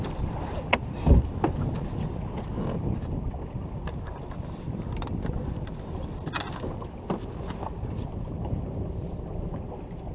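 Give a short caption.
Water moving along a fibreglass bass boat's hull with wind on the microphone, and occasional sharp knocks.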